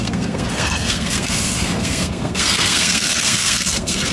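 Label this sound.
paper napkin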